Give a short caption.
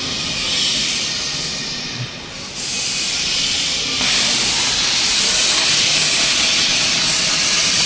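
CNC plasma cutter's torch cutting 10 mm carbon steel plate.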